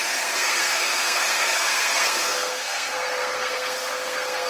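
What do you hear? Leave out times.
A canister shop vacuum runs steadily, sucking up dust and cobwebs from the shed floor. Its tone shifts slightly a couple of times as the nozzle is moved.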